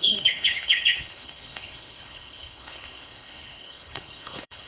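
Steady high-pitched drone of insects, with a quick run of four or five sharp bird chirps near the start.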